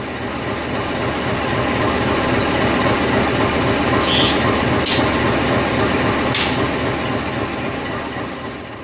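Steady low running of a CC 201 diesel-electric locomotive and the turntable turning it, with two sharp metallic clanks about a second and a half apart midway. The sound swells and then fades out at the end.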